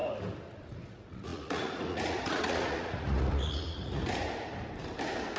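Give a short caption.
Squash rally: the ball cracking off rackets and smacking against the court walls in quick, irregular succession, with shoes squeaking on the wooden floor, all echoing in the enclosed court.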